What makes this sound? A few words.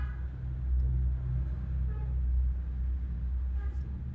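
engine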